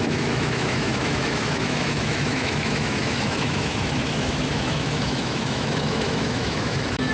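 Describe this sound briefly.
Steady rain falling, an even wash of water noise without breaks.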